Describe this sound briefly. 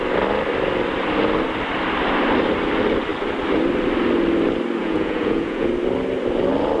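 Off-road vehicle's engine running under load and revving, its pitch rising and falling.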